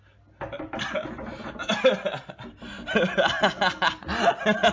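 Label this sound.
laughter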